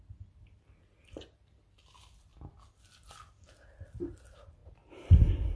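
A person biting and chewing a crispy battered pork sausage: faint, scattered crunches. Near the end comes a louder, muffled low rumble lasting about a second.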